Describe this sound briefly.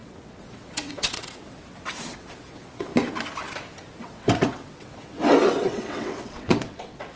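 Scattered light clicks, taps and rubbing from hands and a small screwdriver working on a Toshiba Satellite laptop's plastic screen housing and keyboard while the screen-side screws are taken out.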